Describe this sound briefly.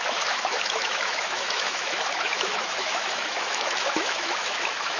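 Water flowing and trickling steadily, an even bright wash with fine crackle and no deep rumble.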